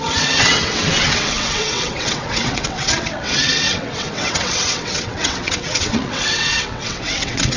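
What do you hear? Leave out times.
LEGO Mindstorms Rubik's-cube-solving robot at work: its motors whir and the cube clacks and knocks again and again as the arms flip it and turn its layers.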